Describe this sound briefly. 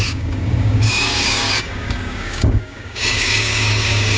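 Rubbing and scraping of parts and tools being handled.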